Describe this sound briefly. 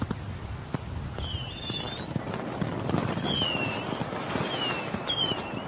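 Fireworks.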